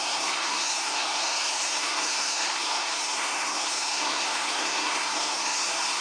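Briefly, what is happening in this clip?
Twin-engine turboprop plane flying away after takeoff, its engines and propellers giving a steady, unbroken drone with a hissy high end.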